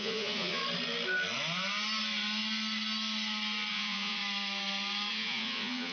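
Petrol chainsaw revved from idle up to full throttle about a second in, held at high revs for about four seconds, then let back down near the end.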